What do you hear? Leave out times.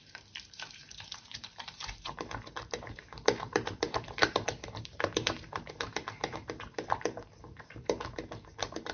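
Silicone spatula stirring and beating a thick egg-yolk and butter batter in a glass bowl: rapid, irregular wet clicks and scrapes against the glass.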